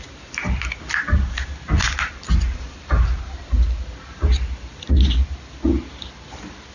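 Plastic-handled carving chisels handled close up: irregular light clicks and knocks of plastic caps and handles, with low bumps of the hands against them, several a second.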